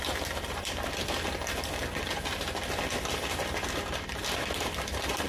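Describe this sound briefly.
Raisins being poured from a plastic bag into a glass mixing bowl.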